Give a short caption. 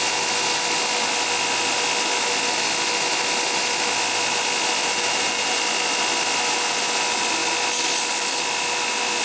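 Knife maker's belt grinder running steadily, a constant hum with a high whine, as the edge of a leather knife sheath is sanded flush against the belt.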